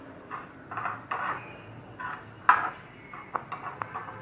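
Metal spatula scraping and stirring in a kadai, mixing fried prawns into a thick masala: a run of short, irregular scrapes, the loudest about two and a half seconds in.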